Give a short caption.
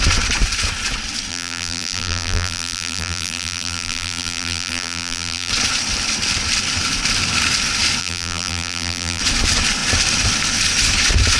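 Mountain bike ridden along a leaf-covered dirt singletrack: tyres crunching and hissing through dry fallen leaves over a constant rumble and rattle from the rough trail.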